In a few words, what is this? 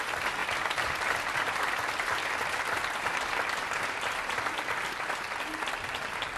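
audience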